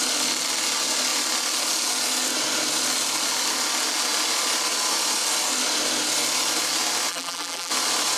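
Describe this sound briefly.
Belt grinder running with a steel knife blade held against the moving abrasive belt.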